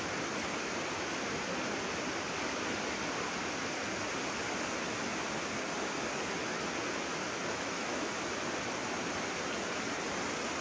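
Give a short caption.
Steady rush of a river running over rocks and rapids.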